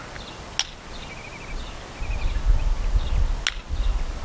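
Two sharp clicks about three seconds apart: an antler billet striking a punch set on the edge of a stone arrowhead, knocking off flakes in indirect-percussion flintknapping. Faint bird chirps run underneath.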